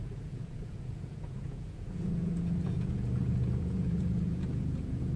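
Low hum inside a Tesla Model S cabin as the car creeps into a parking space under Autopark; the hum grows louder, with steady low tones, for about three and a half seconds from one and a half seconds in.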